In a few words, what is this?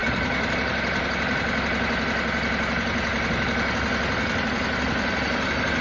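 tractor engine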